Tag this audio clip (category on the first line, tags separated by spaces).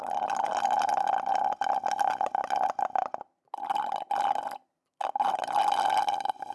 Sound effects > Human sounds and actions
Drink Human Slurp Straw